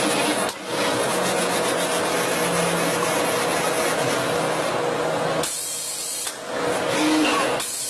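Steady hissing background noise with a faint hum, dropping out briefly a few times.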